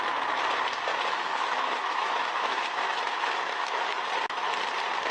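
Sujata electric mixer-grinder running at full speed, blending chopped coconut, dates and water into coconut milk: a loud, steady whir with a momentary break about four seconds in.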